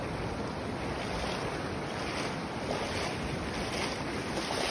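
Surf washing in and out over shallow water, with wind rumbling on the phone's microphone.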